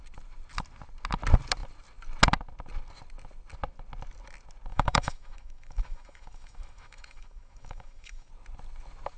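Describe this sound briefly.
Skis running and scraping through snow, with wind rushing over the body-mounted camera's microphone and frequent sharp knocks and thumps from the skiing.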